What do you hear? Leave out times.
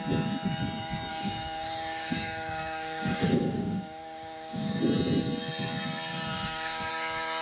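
Backpack brush cutter's small petrol engine running steadily while its paddle-wheel weeder head turns through wet, muddy soil.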